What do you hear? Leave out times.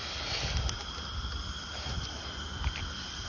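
Steady hiss of a SOTO G-Stove gas burner under a hot sandwich maker.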